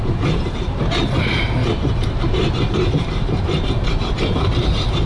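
Irregular scraping and rubbing as the nozzle of a tube of Samad glue is drawn along the rim of a 10-inch speaker's metal basket, spreading adhesive where the cone surround will sit. A steady low rumble lies underneath.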